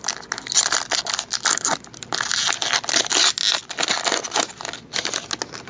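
Foil wrapper of a 2015 Upper Deck Football card pack being torn open and crinkled by hand. It makes a dense run of crackling and crinkling, loudest just after the start and again about three seconds in.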